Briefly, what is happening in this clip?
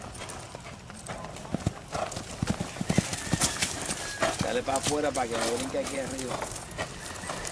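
Paso Fino stallion's hooves beating rapidly and evenly as he is ridden in his quick four-beat gait. A horse whinnies.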